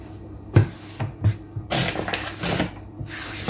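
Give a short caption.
Wooden rolling pin rolling over a stack of thin samosa pastry sheets on a granite counter: a soft rumbling rub with light knocks.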